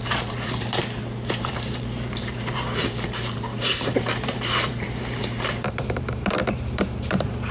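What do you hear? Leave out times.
Crunchy food being bitten and chewed, with irregular crisp crunches and sharp bites.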